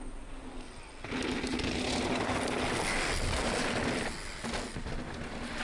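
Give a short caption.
Mountain bike descending a dirt trail at speed, heard from an action camera on the bike or rider: wind rushing over the microphone and tyres crunching over loose dirt and gravel, surging and easing.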